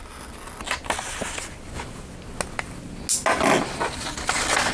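Paper software-disk envelope being torn open at its seal sticker. A couple of light clicks about a second in, then a short, loud rip about three seconds in, followed by paper rustling.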